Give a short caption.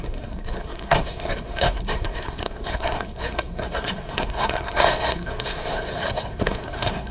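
Wrapping on a Panini Contenders Football card box torn and crinkled off.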